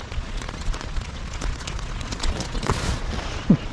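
Rain falling, with many irregular sharp ticks of drops striking close by and low thumps. Near the end there is one brief downward-sliding sound.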